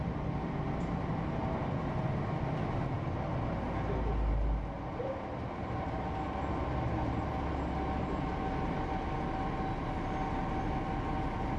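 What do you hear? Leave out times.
City bus's diesel engine and drivetrain droning while the bus drives, heard from inside the passenger cabin with road rumble.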